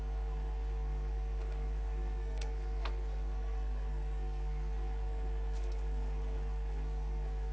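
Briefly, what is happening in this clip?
A steady low hum with a stack of steady tones above it, and about ten faint clicks scattered through it.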